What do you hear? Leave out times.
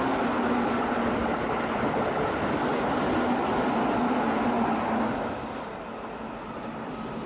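Keihan 6000 series electric commuter train passing through a station at speed without stopping.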